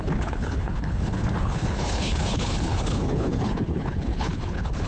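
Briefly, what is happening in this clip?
Wind buffeting an action camera's microphone during a fast mountain-bike descent, mixed with the rumble and rattle of the bike over rough trail.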